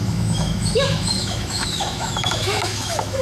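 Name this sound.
dog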